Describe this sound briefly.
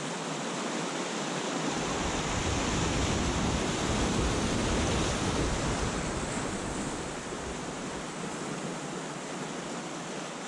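Sea surf washing over and around coastal rocks, waves swelling and breaking in slow surges, with wind rumbling on the microphone in stretches.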